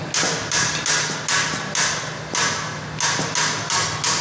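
Hand-chain hoist clicking as its hand chain is pulled link by link, about ten sharp metallic clicks a few tenths of a second apart. The hoist is holding a load of about 600 pounds.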